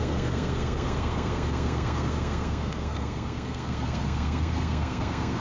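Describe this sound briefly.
A 1953 Oldsmobile Super 88's 303 cubic inch V8 running steadily as the car drives along, heard from inside the cabin with road noise.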